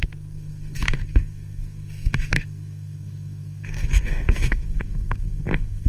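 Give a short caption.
Clicks, knocks and scrapes of a GoPro's plastic waterproof housing being handled and fitted to its suction mount, heard from inside the housing.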